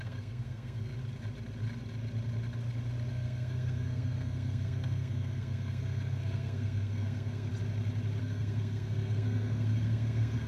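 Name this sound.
aircraft engine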